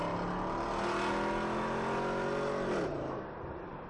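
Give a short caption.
V8 engine accelerating hard.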